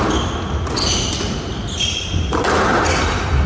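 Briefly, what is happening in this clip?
Squash rally.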